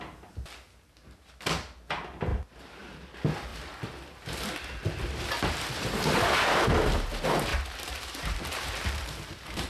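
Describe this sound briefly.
Table saw packaging being handled during unboxing: scattered knocks and thunks of parts and box.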